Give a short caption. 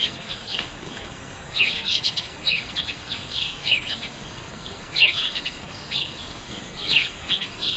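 Small songbirds chirping over and over in quick short notes.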